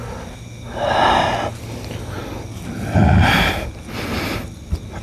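A man on all fours making harsh, breathy animal-like snorts and growls in three bursts, the loudest a little past the middle, as if possessed by an animal spirit.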